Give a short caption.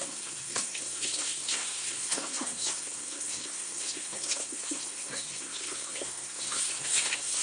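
Crisp cabbage leaves being pulled and torn apart, a scatter of sharp snaps and rustles.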